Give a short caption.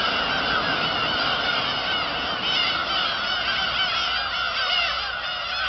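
A black-tailed gull colony calling: a dense, unbroken chorus of many overlapping gull calls.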